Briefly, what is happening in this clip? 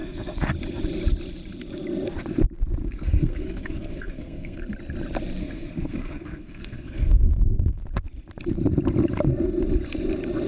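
Underwater sound picked up through a waterproof camera's sealed body: a low, muffled rumble of water moving around the camera that swells and fades unevenly.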